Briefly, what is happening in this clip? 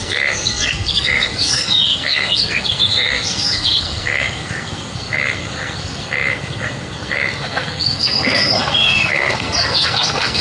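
Frogs and birds calling around a flooded paddy field.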